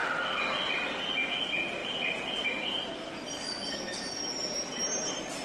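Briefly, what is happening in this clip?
E657-series limited express electric train pulling slowly into the platform, its brakes and wheels squealing in high, shifting tones.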